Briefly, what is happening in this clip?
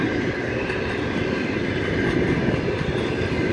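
Long passenger train's coaches rolling past at speed: a steady rumble and clatter of wheels on rail joints, with a thin high ringing from wheels and rails over it.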